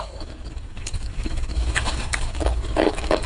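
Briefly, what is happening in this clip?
Close-miked chewing and crunching of a person eating a rice meal with crisp raw vegetables and petai.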